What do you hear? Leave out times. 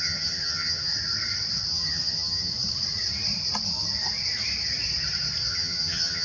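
Forest insects droning steadily on one high pitch.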